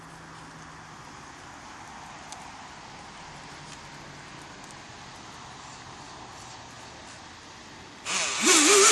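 About seven and a half seconds in, the brushless electric motor of a radio-controlled hydroplane speed boat is throttled up briefly with the boat held out of the water. It is a loud rising whine over the rush of the spinning propeller, wavering with the throttle and then falling away. Before that there is only a steady low background hum and hiss.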